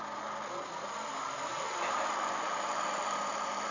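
Radio-controlled model tank running across paving, a steady mechanical motor and track sound that gets louder about two seconds in as the tank comes closer.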